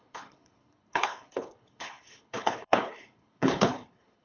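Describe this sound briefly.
A power cord being uncoiled and handled.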